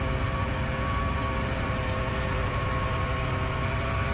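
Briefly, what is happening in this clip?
Fendt 1050 tractor working under load while it drives a Kuhn rotary tiller through the soil.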